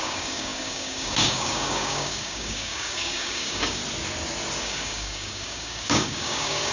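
Large ceramic floor tile being set by hand on a mortar bed: two sharp knocks about five seconds apart, with a fainter tap between them, as the tile is tapped down and adjusted. A steady low background noise runs underneath.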